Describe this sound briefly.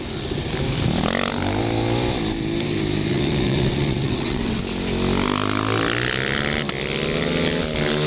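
Supermoto motorcycle engine heard from on board, accelerating hard and shifting up, the engine note climbing and dropping back over and over as it is ridden around a track.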